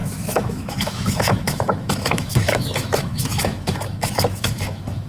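Playing cards being handled and laid down on a cloth over a wooden platform: an irregular run of light clicks and flicks, several a second.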